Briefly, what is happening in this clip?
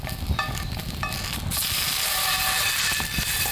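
Beef fat sizzling as a cube of it is rubbed around a hot iron frying pan over a campfire, rendering fat to grease the pan.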